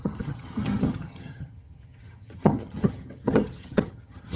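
Cardboard DVD box set and its slipcover being handled by gloved hands: scattered light knocks and taps, with a short papery rustle near the end.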